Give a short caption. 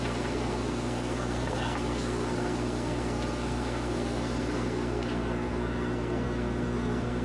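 Microwave oven running with a steady hum, with a few faint clicks of metal tongs against the wire air fryer basket.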